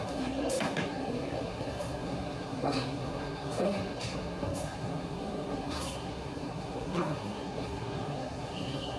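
Steady workshop background noise, with a handful of short, sharp clinks and knocks scattered through it, two of them close together about half a second in.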